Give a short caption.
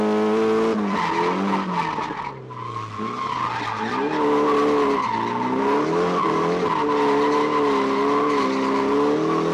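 Nissan Silvia S14's SR20 four-cylinder engine, heard from inside the cabin, held at high revs through drifts, the revs dipping and climbing back several times, with the tyres sliding.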